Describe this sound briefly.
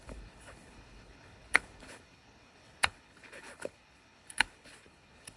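Fixed-blade knife shaving a dry wooden stick.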